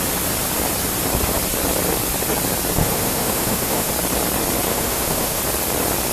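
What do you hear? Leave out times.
Steady static-like hiss, even in level and unchanging throughout, with no clear blender motor or handling sounds standing out.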